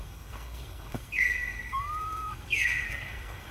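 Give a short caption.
High whistled animal calls.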